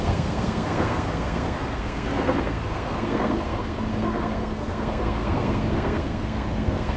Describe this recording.
sound of the waves, Great wind and waves, sound of the Helicopter through, Zoom H2n MS+XY